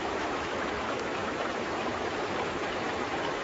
中路坑溪, 桃米里, Taiwan - Stream
small Stream
Zoom H2n MS+XY